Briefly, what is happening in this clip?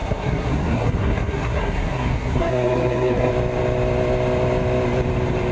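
Yamaha R6 sport bike's inline-four engine running under way at road speed.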